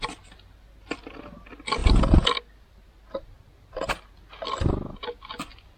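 Great tits coming and going at a wooden seed feeder right by the microphone: a few short rushes of wingbeats as birds land and take off, with scattered sharp clicks of beaks and feet on the seed and wood.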